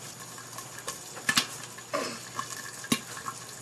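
Popcorn popping in hot oil under a glass lid: a few sharp, scattered pops over a steady sizzle, with a cluster of two about one and a half seconds in and a single loud pop about three seconds in.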